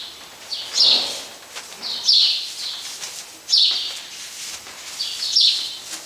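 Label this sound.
bird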